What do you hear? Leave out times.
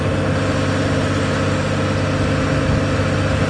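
The Mud Cat MC 275D dredge's 300 hp diesel engine running steadily at a constant pitch, with no revving, as the dredge moves itself across the water.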